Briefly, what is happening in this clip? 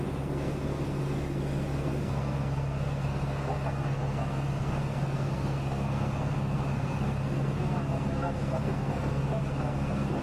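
Piper PA-28 Cherokee's piston engine and propeller droning steadily inside the cockpit cabin on approach.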